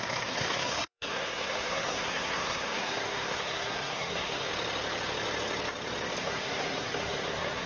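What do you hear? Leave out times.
Cummins L10-300 six-cylinder turbocharged diesel of a concrete mixer truck idling steadily.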